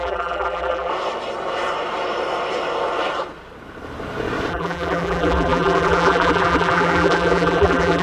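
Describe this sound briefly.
Starship Booster 7 venting gas during a cryogenic test depressurization: a steady rushing roar.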